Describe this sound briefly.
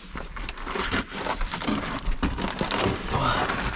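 Scuffing, scraping and crunching of people crawling over gravel and rock in a narrow mine tunnel, with the camera knocking and rubbing as it moves.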